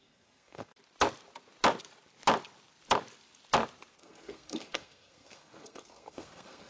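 Hatchet chopping into a thin standing dead tree: five sharp strikes about half a second apart, followed by fainter knocks and rustling as the cut pole comes free.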